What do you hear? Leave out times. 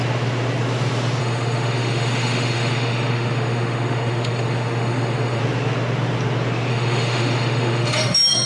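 Steady low machine hum throughout.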